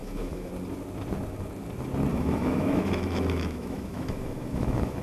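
Car engine and road noise as the car pulls away from a standstill at traffic lights and accelerates, the rumble growing louder about two seconds in.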